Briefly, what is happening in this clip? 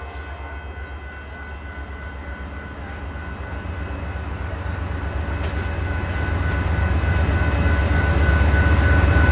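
Amtrak passenger train passing.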